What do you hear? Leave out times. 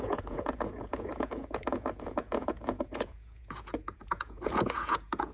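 A model car being unscrewed from its cardboard display base: a screwdriver scraping and clicking in the screw hole under the base, while the box's cardboard and plastic tray rub and crinkle as they are handled. Sharp clicks stand out now and then.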